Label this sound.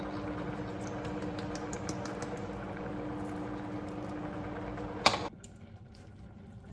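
saucepan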